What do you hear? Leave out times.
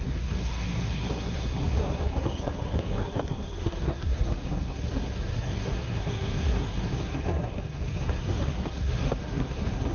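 KTM 890 Adventure motorcycle's parallel-twin engine running under way, its pitch rising and falling a few times with the throttle.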